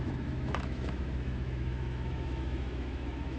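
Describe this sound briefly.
DAF CF tipper's diesel engine idling steadily.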